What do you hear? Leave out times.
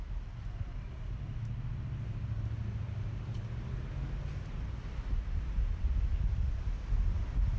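Wind rumbling and buffeting on the microphone over road traffic on a wet street.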